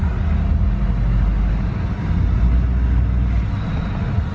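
Steady low rumble of a pickup truck heard from inside the cab as it rolls slowly along: engine and road noise.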